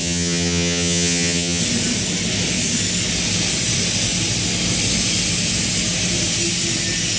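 Steady loud rushing noise of a shop exhaust fan with a low hum underneath, and a brief clatter just after the start.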